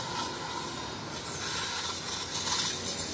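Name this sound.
power tool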